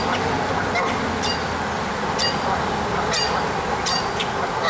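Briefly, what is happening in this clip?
Canada geese honking again and again.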